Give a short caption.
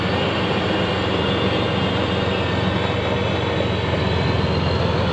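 TSY rice combine harvester running.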